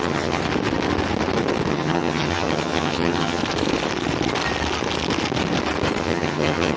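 Dense, continuous crackle of firecrackers and fireworks going off, with countless small pops running together without a break.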